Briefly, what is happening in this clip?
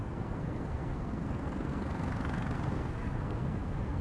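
A motorcycle ridden at speed: heavy wind rumbling over the microphone, with road and engine noise under it.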